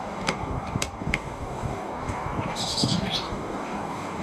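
A few light clicks and knocks as an air rifle is handled on a table, then a bird chirping briefly about three seconds in, over steady outdoor background noise.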